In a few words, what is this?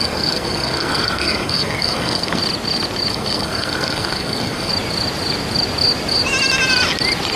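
insect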